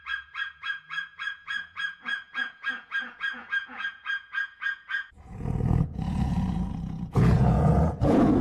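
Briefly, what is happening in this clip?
A string of different animal calls cut one after another.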